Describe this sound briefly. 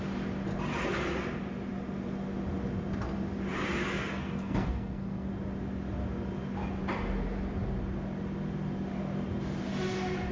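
Plastic injection moulding machine running with a steady hum.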